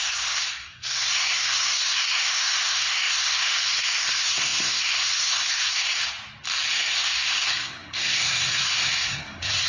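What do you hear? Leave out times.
Small electric motors and plastic gearboxes of motorized Zoids model robots whirring and grinding. The sound stops and restarts several times.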